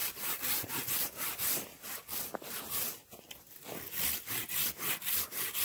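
Folding pruning saw cutting into a green aspen log in quick back-and-forth strokes, about three a second, with a brief pause about three and a half seconds in: the side cuts for a notch.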